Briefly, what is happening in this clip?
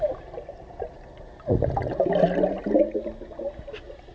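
Pool water heard underwater.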